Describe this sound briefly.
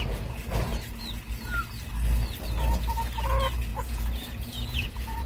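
A flock of young chickens peeping and clucking, many short high chirps overlapping throughout, over a low steady rumble.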